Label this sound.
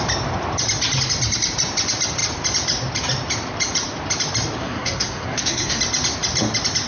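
sparrow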